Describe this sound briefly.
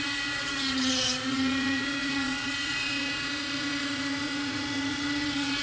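Dremel rotary tool on a flex-shaft attachment running with a small cutting wheel, cleaning up a cut in a plastic scope cap. The steady high-pitched whine sags in pitch several times as the wheel bears into the plastic, with a scratchy grinding over it.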